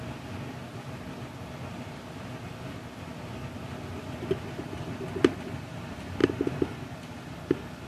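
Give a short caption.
A steady low hum runs throughout.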